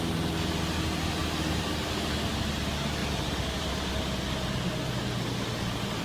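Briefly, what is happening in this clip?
Cabin noise of a small single-engine propeller plane in flight: the piston engine and propeller make a steady, loud drone.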